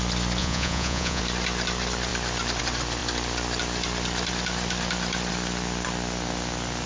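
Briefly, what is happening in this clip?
Wire whisk ticking against a stainless steel bowl, beating oil into an egg yolk to emulsify it into mayonnaise.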